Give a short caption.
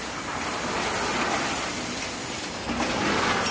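Full-automatic wire mesh welding machine running.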